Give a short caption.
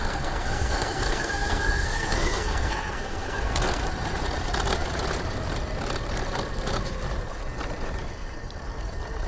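Razor electric dirt bike being ridden.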